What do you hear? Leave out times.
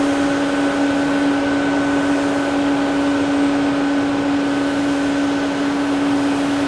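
Boeing 787-9's twin Rolls-Royce Trent 1000 turbofans at takeoff thrust, through the takeoff roll, liftoff and climb-out: a steady jet roar with a constant low hum and fainter higher whines running through it.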